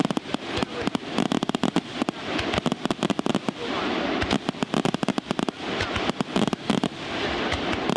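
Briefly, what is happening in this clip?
Aerial firework shells bursting again and again.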